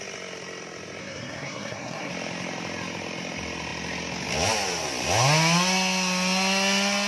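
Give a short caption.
Chainsaw cutting through fallen tree limbs.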